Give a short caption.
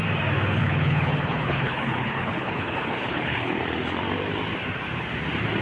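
Busy road traffic: motorcycles and a coach bus passing close by.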